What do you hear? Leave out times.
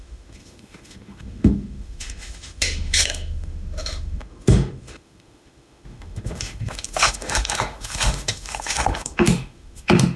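A cleaver chopping red onion on a wooden cutting board.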